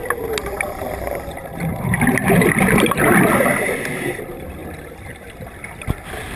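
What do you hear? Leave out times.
Scuba regulator exhaust: a diver's exhaled breath rushing out as bubbles, heard underwater through the camera housing.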